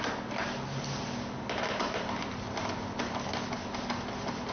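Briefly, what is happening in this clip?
Scattered light clicks, taps and small rattles of a T25 Torx hand screwdriver turning screws out of a BMW R1200GS's plastic side panel, and the screws being handled. A steady low hum runs underneath.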